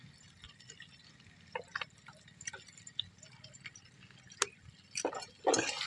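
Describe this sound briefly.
Raw chicken being mixed by hand with mustard oil and spices in a steel bowl: wet squelching and scattered small clicks against the bowl.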